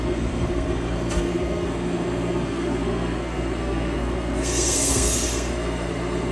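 FS E652 electric locomotive standing with its auxiliary machinery running: a steady hum with a few constant low tones. There is one sharp click just over a second in, and a short hiss of released air lasting about a second near the middle.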